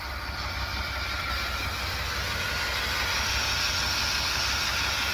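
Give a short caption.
1994 Dodge Ram 2500's V8 engine idling steadily.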